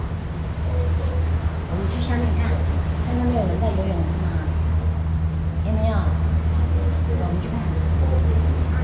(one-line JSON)
{"title": "靈霄寶殿, Hsiao Liouciou Island - In the temple", "date": "2014-11-01 10:24:00", "description": "In the temple, Vessels siren in the distance\nZoom H2n MS +XY", "latitude": "22.35", "longitude": "120.38", "altitude": "13", "timezone": "Asia/Taipei"}